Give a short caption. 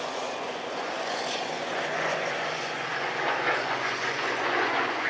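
The piston engines of a Spitfire XIX (Rolls-Royce Griffon) and a Hurricane IIc (Rolls-Royce Merlin) flying as a pair overhead.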